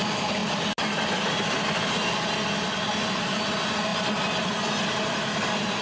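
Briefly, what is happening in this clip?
A BNSF freight train rolling past, with a steady, loud rumble and clatter of its cars' wheels on the rails.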